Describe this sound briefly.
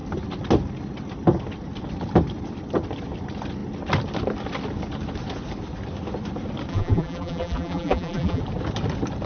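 Freshly caught mackerel being swung aboard and flapping in the bottom of a small open fishing boat, making irregular knocks and patters against the hull and gear, over a steady bed of wind and sea noise.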